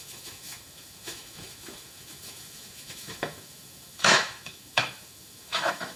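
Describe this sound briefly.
Scattered light knocks and taps from painting with a brush at an easel, with faint brushing between them.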